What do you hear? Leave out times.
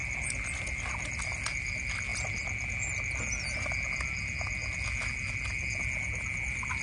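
Otters chewing and crunching fish, heard as scattered short clicks and smacks, over a steady high-pitched drone.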